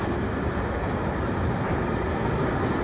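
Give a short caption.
Class 66 diesel locomotive.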